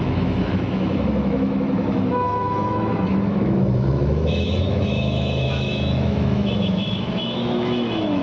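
Sports cars rolling slowly past in traffic, their engines running in a steady low rumble, with car horns honking in the second half.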